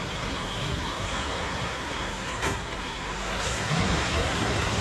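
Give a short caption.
Sea surf breaking and washing against the boulders of a rock seawall, with wind rumbling on the microphone.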